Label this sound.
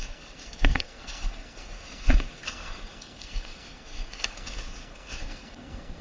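footsteps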